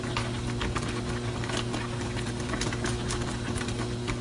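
Rice vermicelli cooking in a wok of hot water as chopsticks stir it: faint, irregular small clicks and crackles from the water and the chopsticks against the wok, over a faint steady hum.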